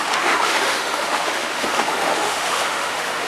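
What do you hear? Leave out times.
Small sea waves washing in over shallow rocks close by.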